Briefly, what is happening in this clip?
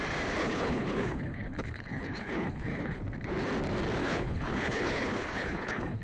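Loud rushing wind and airflow noise buffeting the microphone of a keychain camera riding on a flying RC sailplane. It surges and eases, with a few brief lulls.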